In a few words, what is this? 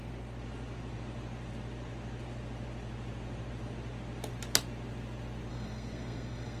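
handling noise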